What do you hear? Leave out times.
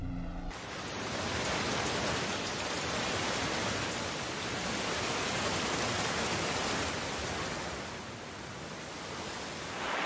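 Heavy rain hissing, swelling and easing.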